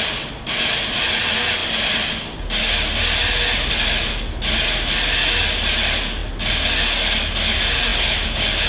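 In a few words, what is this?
DC motor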